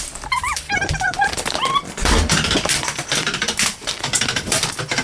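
Handling noise from a handheld phone: a string of clicks, knocks and rubs on the microphone as it is moved about, with one loud knock a little after two seconds in. A few faint, high, gliding squeaks come in the first two seconds.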